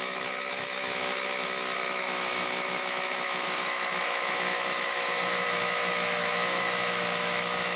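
Hanbo 920 W three-function rotary hammer drilling a 10 mm hole into a hard concrete slab. It starts up sharply and runs at a steady pitch and level.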